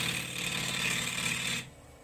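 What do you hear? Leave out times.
Turning tool cutting into a spinning hazel blank on a Record Power wood lathe, shavings flying, a rough scraping cut. It comes in three passes.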